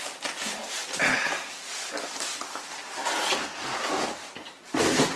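Rustling and scraping as a CD box set's packaging is handled, with a louder burst about four and a half seconds in.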